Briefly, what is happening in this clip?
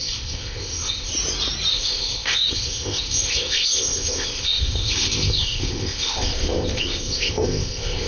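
A roomful of small cage birds (finches, canaries, lovebirds and the like) chirping and calling together, with many short high chirps overlapping throughout.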